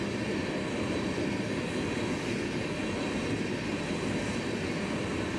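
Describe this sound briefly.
Long freight train rolling past at close range, steel wheels running steadily on the rails.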